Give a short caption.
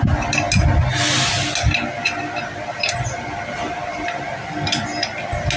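Small metal parts of a Yamaha Mio M3 cylinder head's valve gear clicking and clinking as a rocker arm and rocker shaft are handled and pushed into place by hand.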